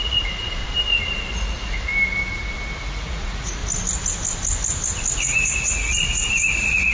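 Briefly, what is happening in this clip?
Birds singing faintly.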